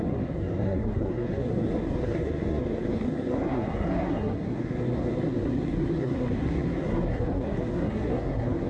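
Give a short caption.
KTM dirt bike's single-cylinder engine running at speed, its pitch shifting a little with the throttle, under steady wind rush on the microphone.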